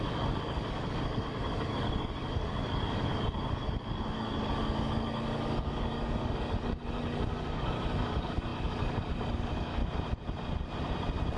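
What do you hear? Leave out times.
Motorcycle engine running at road speed, heard from the bike itself, its note shifting up and down in pitch with throttle, over heavy wind rush.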